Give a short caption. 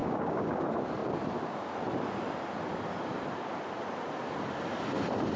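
Wind buffeting the microphone.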